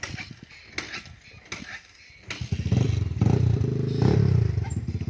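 A motorcycle engine running close by, starting about halfway and revving up and down. Before it, a few scattered knocks and clicks.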